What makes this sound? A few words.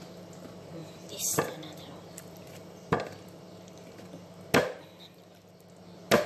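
water tap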